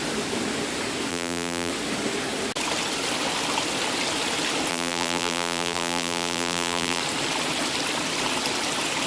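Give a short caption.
Running water of a stream flowing steadily, with no other events.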